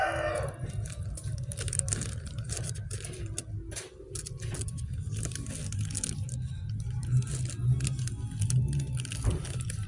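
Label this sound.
rooster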